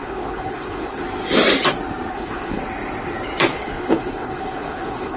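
A few short kitchen knocks and clicks while cooking: a brief rustle ending in a click about one and a half seconds in, then a sharp knock about two seconds later and a softer one just after, over a steady background hum.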